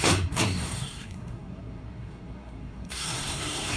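Cordless drill driving a self-tapping screw up into an aluminum patio cover panel. Its high motor whine runs for about a second, with two sharp cracks and then a falling pitch as it spins down. It starts again about three seconds in with two more cracks near the end.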